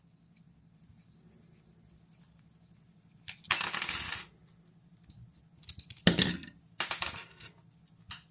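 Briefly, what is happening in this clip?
Small metal parts of a SRAM Eagle GX rear derailleur and a hex key being handled and set down on a workbench during disassembly: scattered light clicks.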